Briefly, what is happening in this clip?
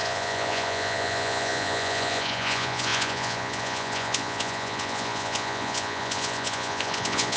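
Motor-driven noodle press running steadily with a hum, forcing rice-flour dough through the die into noodle strands.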